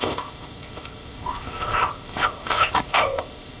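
Metal gas tank being handled, giving scattered knocks and clinks with short metallic rings, the loudest about three seconds in.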